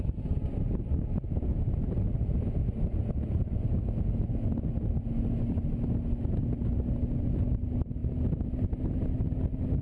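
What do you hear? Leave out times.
Honda GL1500 Goldwing's flat-six engine running on the open road under heavy wind rush.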